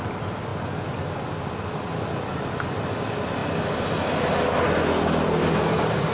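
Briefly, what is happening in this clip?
Road traffic: motor vehicles pass by over a steady background of engine noise.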